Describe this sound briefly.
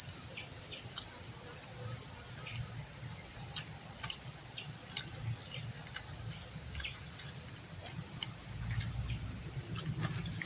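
A steady, high-pitched insect chorus that runs without a break.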